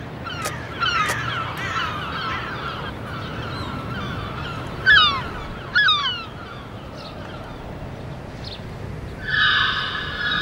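Birds calling: a run of short, downward-sweeping cries, the two loudest about halfway through, over a low steady rumble of outdoor ambience. Near the end a steadier, wavering call holds for about a second.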